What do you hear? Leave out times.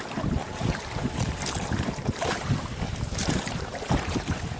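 Wind gusting on the microphone over the wash of choppy sea water around a small boat, loud and uneven.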